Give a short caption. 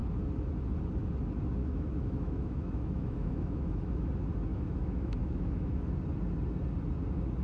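Airbus A321 cabin noise in flight: the steady low rumble of the jet engines and airflow, unchanging throughout.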